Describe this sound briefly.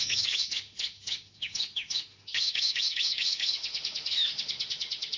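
Recorded prinia (ciblek) calls played as a lure.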